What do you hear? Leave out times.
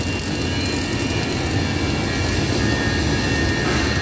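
Steady industrial machine noise filling a steel compartment where welding is underway.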